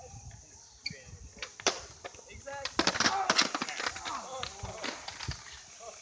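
Skateboard rolling on concrete, then a sharp knock about one and a half seconds in and a burst of loud clattering impacts a second later as the board and rider slam onto a concrete skatepark ledge in a failed trick.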